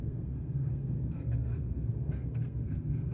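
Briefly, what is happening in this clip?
Graphite mechanical pencil scratching on a drawing panel in short, quick hatching strokes that come in clusters, over a steady low hum.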